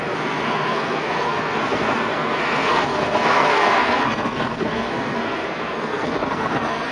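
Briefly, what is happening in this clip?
A Sapporo streetcar passing close alongside a moving car, heard from inside the car.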